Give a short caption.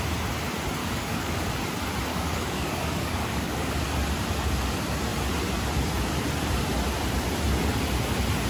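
Steady rushing of the Kibune River, a mountain stream, with wind rumbling on the phone's unshielded microphone.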